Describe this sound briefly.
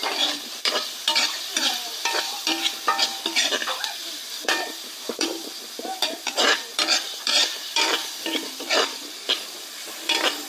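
A spatula scraping and knocking against a frying pan as diced onions sauté in oil with a light sizzle.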